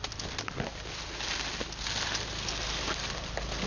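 Tall grass and reed stems rustling and crackling as they brush against a walker pushing through them, with a few sharp clicks and snaps of stems; the rustle swells somewhat in the middle.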